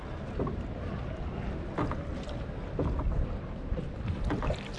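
Gondola being rowed: water splashing and lapping at the oar and hull, with a few sharper splashes, over a low wind rumble on the microphone.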